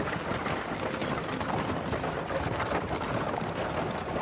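Hoofbeats of horses drawing a wooden-wheeled carriage over dry ground, mixed with the footsteps of a crowd on foot: a steady clatter of many irregular taps.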